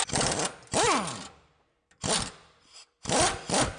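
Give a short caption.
Cordless nut driver spinning a castle nut off a truck's lower ball joint.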